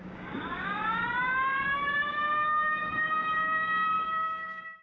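Warning siren for tunnel blasting: it winds up, rising in pitch over about a second and a half, then holds a steady tone until it cuts off sharply near the end.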